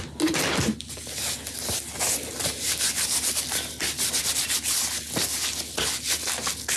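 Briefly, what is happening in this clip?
Hands being wiped clean with a white wipe: continuous rubbing and scuffing.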